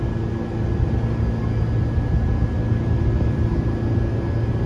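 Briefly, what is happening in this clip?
R46 subway train's steady mechanical drone.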